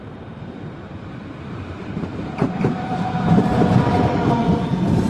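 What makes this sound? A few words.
electric train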